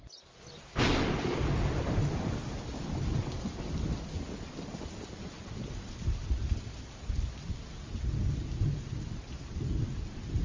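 A sudden thunderclap about a second in, then steady rain with low rumbles of thunder rolling on.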